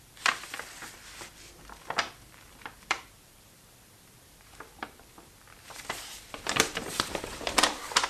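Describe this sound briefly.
Paper instruction leaflet being unfolded and handled by gloved hands: bouts of crinkling and rustling.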